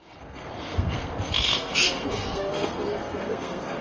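Natural background fading in, with two short, harsh bird calls about half a second apart, around one and a half seconds in.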